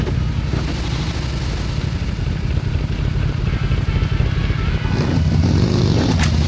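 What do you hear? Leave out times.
Motor vehicle running with a steady low rumble.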